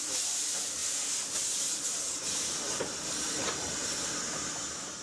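Narrow-gauge steam locomotive moving slowly with steam hissing steadily from around its cylinders, the sound of open cylinder drain cocks. The hiss fades away near the end.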